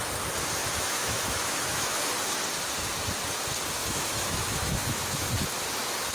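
Heavy rain falling steadily, a dense even hiss of the downpour. A couple of brief low thumps about four and a half seconds in.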